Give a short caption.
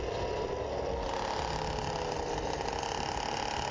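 Small gasoline engine of a stand-up Go-Ped-style scooter running under way, its pitch rising and falling with the throttle.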